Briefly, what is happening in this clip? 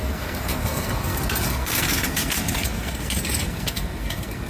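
Busy city street traffic: the steady noise of cars idling and passing at an intersection.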